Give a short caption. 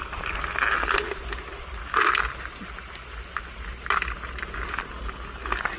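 Hands scraping and rustling through loose coral gravel while picking up hermit crabs.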